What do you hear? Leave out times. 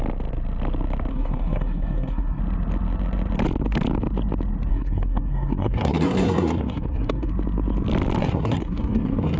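Sport motorcycle engine running as the bike is ridden along a road.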